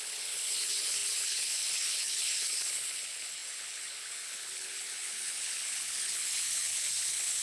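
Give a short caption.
Model Shinkansen trains running around a model railway layout: a hissing rush of motor and wheel-on-rail noise that swells and fades several times as trains pass close.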